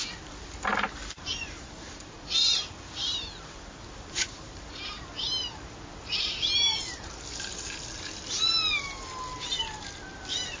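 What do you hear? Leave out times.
Orphaned newborn kittens mewing over and over in short, high-pitched cries, the sound of hungry kittens.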